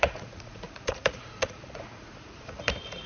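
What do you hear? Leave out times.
Computer keyboard keystrokes clicking in short irregular runs.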